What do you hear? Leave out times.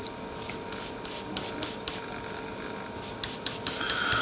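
Metal palette knife scraping and tapping on a palette while mixing oil paint to an even blend: faint.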